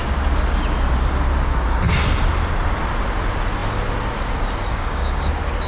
Walter-Friedrich-Straße, Berlin-Buch - river panke, morning ambience
morning ambience near river Panke (inaudible), see
(Sony PCM D50, DPA4060)